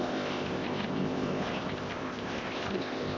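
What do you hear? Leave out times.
Small waves washing in and out over the sand in shallow water.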